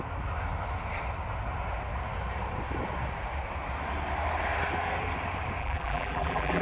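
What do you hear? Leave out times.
Airbus A320 jet engines rumbling as the airliner rolls out along the runway just after touchdown.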